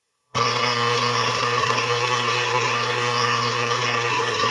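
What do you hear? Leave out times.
Metal lathe running steadily while turning down an M10 threaded rod into an insert: an even motor hum with a higher steady whine.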